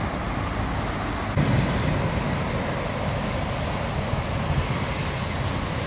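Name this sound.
car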